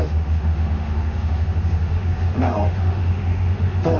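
Ferry engine droning steadily, heard from inside the passenger cabin, with a brief snatch of voices about two and a half seconds in.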